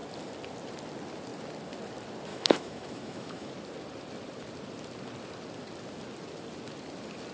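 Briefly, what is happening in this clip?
Steady patter of ice pellets mixed with rain falling.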